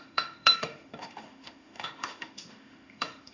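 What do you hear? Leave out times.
Spoon stirring a peanut butter and water mixture in a Pyrex glass measuring cup, clinking irregularly against the glass with a short ring, about fifteen clinks.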